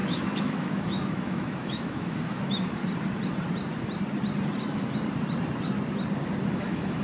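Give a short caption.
A small bird chirping: a few sharp, high calls.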